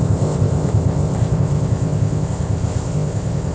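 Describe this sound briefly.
Fishing boat's engine running steadily under way, a loud low drone with the rush of the wake and wind over it.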